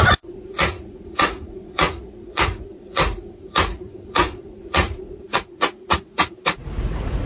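Mechanical pendulum metronome ticking at a steady beat of almost two ticks a second. The ticks come faster near the end and stop about seven seconds in.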